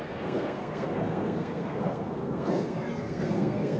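Steady jet noise from a formation of BAE Hawk jet trainers flying past.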